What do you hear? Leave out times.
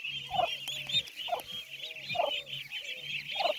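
A flock of week-old turkey poults peeping continuously in high, overlapping chirps.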